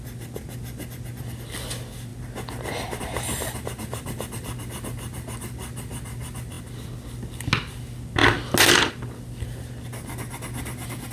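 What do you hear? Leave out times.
Colored pencil scratching on paper in a few short spells of shading, with several sharp taps on the tabletop.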